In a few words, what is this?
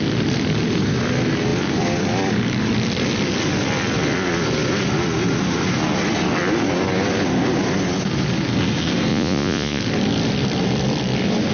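motorcycle engine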